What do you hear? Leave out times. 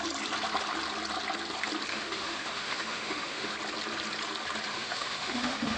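A 6-litre Qualitas Versailles close-coupled toilet flushing through a Fluidmaster Pro dual-flush syphon. Water suddenly rushes into the pan and runs steadily.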